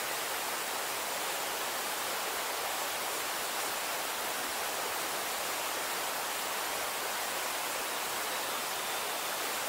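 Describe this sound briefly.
Forest ambience: a steady, even hiss with no bird calls or other distinct events.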